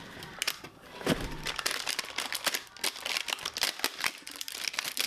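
Clear plastic packaging bag crinkling and crackling as the parts inside it are handled, a dense run of sharp crackles.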